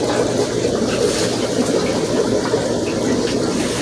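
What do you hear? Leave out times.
Aquarium filtration water trickling steadily, with a few faint ticks.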